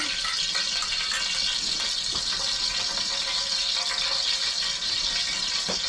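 Steady rush of running water that cuts off abruptly near the end.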